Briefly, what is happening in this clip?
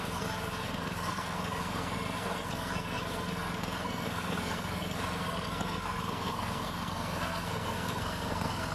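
Small gasoline engine running steadily, driving a belt-driven piston pressure-washer pump.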